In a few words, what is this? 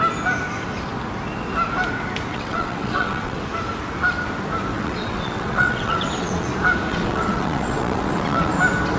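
goose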